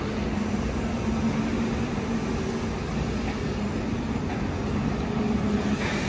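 Steady low background rumble with a constant low hum; a brief higher hiss comes in near the end.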